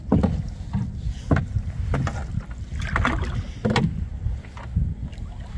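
Irregular knocks and clunks of gear against a small fishing boat, about half a dozen with a brief rattle about three seconds in, over a low wind rumble on the microphone.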